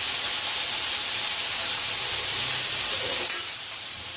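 Vegetables sizzling in pans on a gas stove, a steady hiss. About three and a half seconds in there is a short metallic clink, and the hiss drops a little for a moment.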